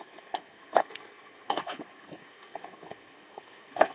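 Kitchen knife cutting raw chicken wings on a wooden cutting board: sharp knocks of the blade striking the board, one about a second in, a quick cluster near two seconds and the loudest pair near the end, with fainter clicks between.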